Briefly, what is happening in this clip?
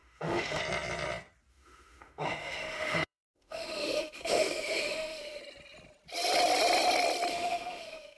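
A run of separate animal calls cut one after another with brief silences between them.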